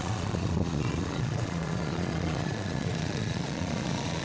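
Steady low rumble of motor traffic engines.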